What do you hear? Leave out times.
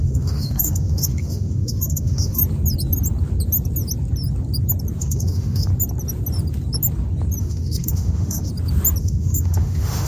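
Many short, high-pitched bird chirps scattered throughout, over a steady low rumble.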